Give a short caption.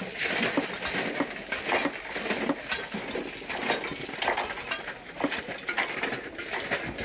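Steel hand tools of a railway track gang clinking and scraping on crushed-stone ballast in many irregular strokes.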